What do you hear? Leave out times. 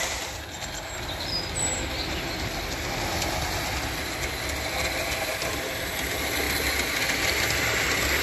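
A 16mm-scale live-steam Roundhouse D Class Garratt locomotive running on garden railway track under steam.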